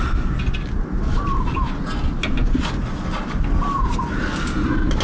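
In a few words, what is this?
bird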